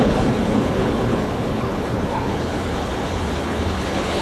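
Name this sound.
tram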